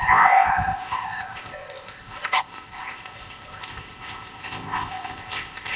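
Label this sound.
puppy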